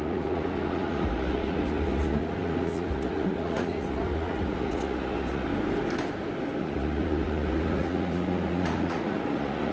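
Boeing 747-8F freighter's four GEnx turbofan engines running as the jumbo taxis: a steady, loud jet rumble with a faint whine.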